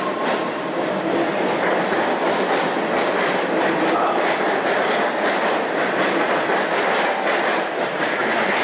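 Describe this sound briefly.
MBTA Red Line subway train, Bombardier 01800-series cars, pulling out of the station.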